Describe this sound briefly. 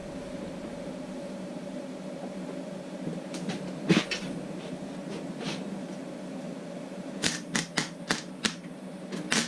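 MIG welder laying short tack welds on the truck door's thin sheet metal.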